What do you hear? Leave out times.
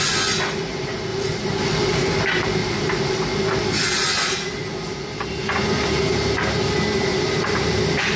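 Automatic wood pallet nailing machine at work: a steady machine hum.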